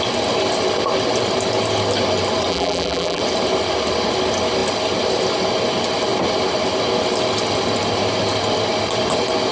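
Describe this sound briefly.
Bathroom faucet running a thin, steady stream into the sink while a makeup brush is worked in wet hands.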